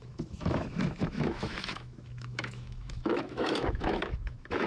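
Handling noises: several irregular bursts of clattering and rustling, with things being moved and set down, over a steady low hum.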